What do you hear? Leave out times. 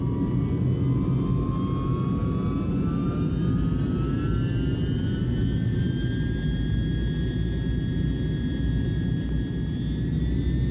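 Tupolev Tu-154M's rear-mounted Soloviev turbofans running, heard from inside the cabin.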